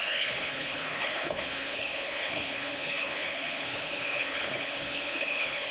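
Electric hand mixer switched on, its motor whine rising for a moment as it spins up and then running steadily as the beaters churn flour and spices into cake batter.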